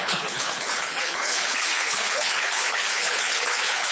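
Audience applauding loudly and steadily.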